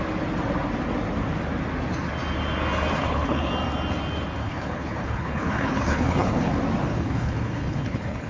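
Street traffic with heavy diesel vehicles running, a steady rumble, and a brief high-pitched squeal about two and a half seconds in, typical of truck brakes.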